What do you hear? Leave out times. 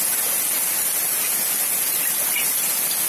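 Steady rain falling on trees and wet ground: an even, constant hiss with scattered single drops plinking and splatting now and then.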